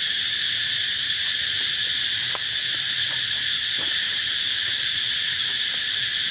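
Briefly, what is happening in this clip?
Dense insect chorus in tropical forest: a continuous, even, high-pitched shrill drone that never breaks, with a few faint ticks underneath.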